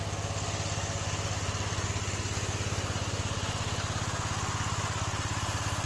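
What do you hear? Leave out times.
High-pressure car-wash pump running steadily under the hiss of a water jet spraying a car body.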